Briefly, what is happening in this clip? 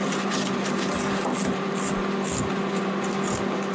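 A 5/8-inch, 18-thread hand tap turned by a tap wrench, cutting threads in a hole in an engine's crankshaft end.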